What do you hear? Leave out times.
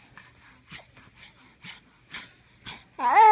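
Baby babbling.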